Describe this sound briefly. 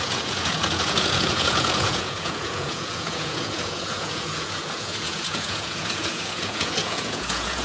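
Several battery-powered Plarail toy trains running on plastic track: small electric motors whirring with a dense clicking clatter of wheels on the rails.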